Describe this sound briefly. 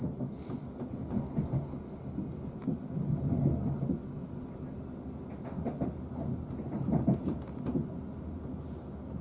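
Interior running noise of a South Western Railway Class 450 Desiro electric multiple unit at speed: a low rumble of wheels on rail that rises and falls unevenly, with a few faint clicks.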